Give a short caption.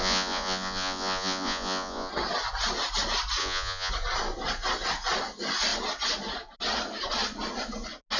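Chalkboard being wiped with a block board eraser: a continuous dry scrubbing of quick back-and-forth strokes across the slate.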